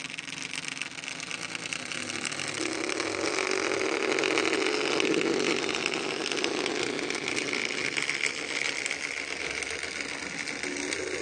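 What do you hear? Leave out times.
Märklin model diesel locomotive running along metal track: a few clicks as it starts off.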